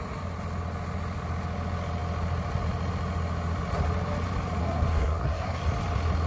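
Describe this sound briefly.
New Holland 8160 tractor's diesel engine running steadily as it pulls a Ford 957 batwing rotary mower off, getting louder as it draws closer.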